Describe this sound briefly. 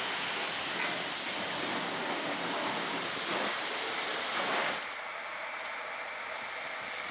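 Ceccato tunnel car wash running as a car passes through.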